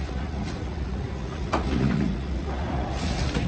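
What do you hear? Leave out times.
Low steady rumble of a car.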